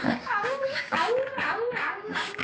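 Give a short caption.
Pit bull making a string of short, rising-and-falling whines while it plays on its back, mouthing a person's hand.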